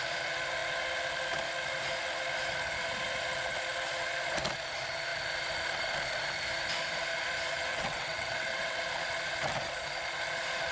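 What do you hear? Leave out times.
Remote-control car's electric motor and gears whining steadily while its tyres roll over concrete, with a few sharp knocks as it bumps along.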